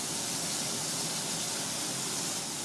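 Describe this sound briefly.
Floured razorfish fillet frying in oil in a small iron pan, a steady sizzle.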